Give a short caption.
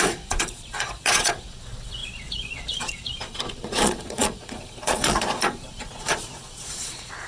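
Key and trunk lock of a 1976 Cadillac being worked by hand, with the crest badge flipped aside.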